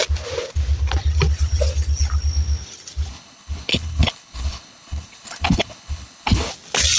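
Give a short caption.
Footsteps in rubber boots on loose soil and grass.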